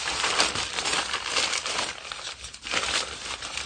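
Crinkly tent fabric rustling and crumpling as it is unfolded and handled, an irregular run of soft crackles and scrapes.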